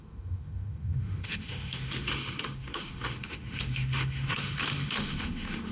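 Light, irregular clicks and taps of hands handling small metal wire terminals and wiring at a bus-bar screw, over a faint steady low hum.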